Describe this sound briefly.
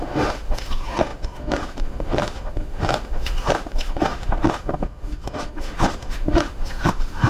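Shaved ice mixed with matcha and milk powder being crunched and chewed, with a metal spoon scraping and stirring the ice in a plastic tub: a continuous run of crisp, crackling crunches.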